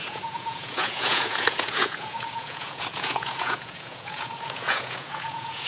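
Dry fallen leaves rustling and crackling in irregular bursts as a long-tailed macaque walks and rummages through the leaf litter. A faint short high note recurs every second or two behind it.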